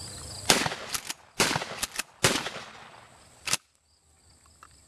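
Pump-action 12-gauge shotgun fired several times in quick succession, the slide racked between shots to eject the spent shells; the shots and clacks come within about the first four seconds.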